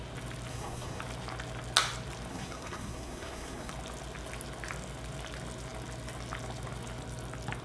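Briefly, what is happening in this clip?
Food sizzling and crackling in a frying pan over a steady low hum.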